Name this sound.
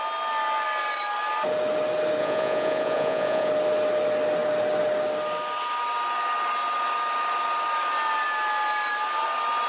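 router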